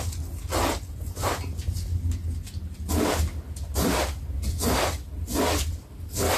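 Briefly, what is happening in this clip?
Straw broom sweeping a rug.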